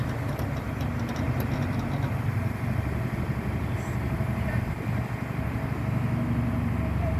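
Shipboard machinery running steadily with a low engine hum, a faint thin whine joining it about two and a half seconds in and the hum swelling slightly near the end.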